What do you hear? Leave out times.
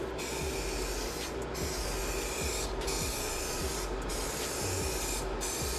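Aerosol spray can of metallic silver paint hissing in short stop-start passes, in two runs.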